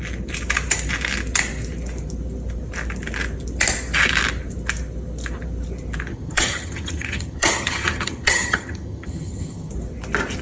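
Kitchen shears snipping through the spiny fins of a whole raw snapper: a series of sharp, irregularly spaced snips, several with a short rasp as the blades cut through the fin spines.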